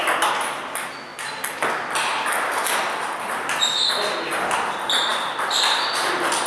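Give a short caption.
Table tennis ball clicking off bats and the table in rallies of quick hits, with short pauses between points.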